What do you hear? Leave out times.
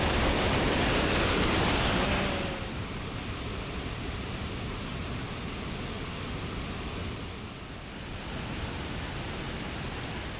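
Vinnufossen waterfall rushing: a steady hiss of falling water.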